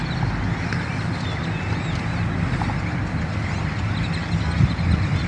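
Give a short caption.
Dense, continuous chattering and chirping of a huge flock of blackbirds, with a low steady rumble underneath.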